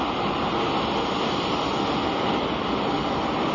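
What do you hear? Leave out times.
Steady, even rushing noise of airport ambience at an airliner apron, with no distinct events.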